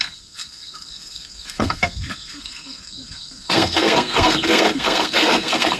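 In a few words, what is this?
wood chopping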